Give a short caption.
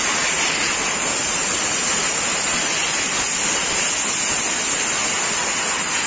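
Hand-held spray gun on a hose, hissing loudly and steadily as it blasts the car's bonnet.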